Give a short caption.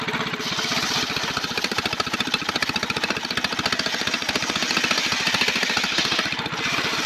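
Engine-driven homemade circular saw bench ripping a mahogany log into boards.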